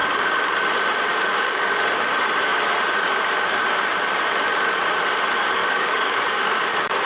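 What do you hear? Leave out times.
8mm film projector running: a steady mechanical whirr with rapid clatter and a constant high whine, unchanging throughout.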